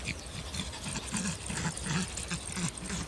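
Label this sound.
dog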